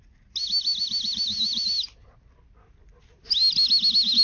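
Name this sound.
dog whistle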